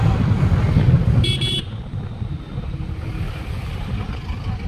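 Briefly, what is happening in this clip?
Road noise from a moving motorcycle: wind and engine rumble.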